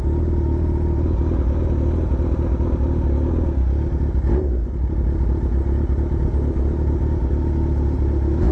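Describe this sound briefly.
Kawasaki Ninja H2's supercharged inline-four motorcycle engine, run loud. It is revved up and held at steady revs several times, dropping back between, with a few short sharp cracks along the way.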